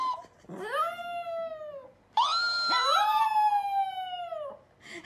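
A dog howling: a series of long, drawn-out howls, each rising and then sliding down in pitch, with a couple of short yelps near the end.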